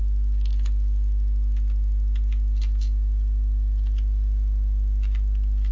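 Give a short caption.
Irregular keystrokes on a computer keyboard as a few letters are typed, about a dozen light clicks with uneven gaps, over a steady low hum.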